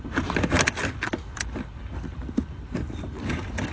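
Thin electrical wires being pulled back through a hole in a car's firewall, rustling and scraping with a string of irregular light clicks, the loudest about a second in.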